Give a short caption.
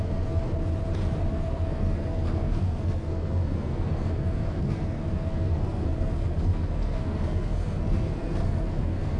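Walt Disney World monorail running at speed on the EPCOT line, heard from inside the cabin.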